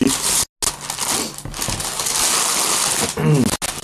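Crinkling, rustling noise close to the microphone, loudest about two and a half to three seconds in. The sound cuts out completely for a moment a little under a second in, a glitch in the stream's audio.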